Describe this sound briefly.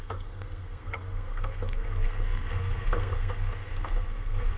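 BMW 335d driving on snow, with strong low wind buffeting on an outside-mounted microphone over tyre and road noise.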